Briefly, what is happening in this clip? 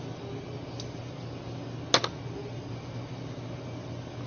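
A low steady hum with a few handling knocks at a kitchen workstation.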